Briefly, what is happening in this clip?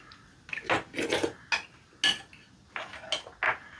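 A spoon clinks and scrapes against a glass bowl of chicken rice porridge, and some clinks ring briefly. Between them come several wet slurping and eating sounds.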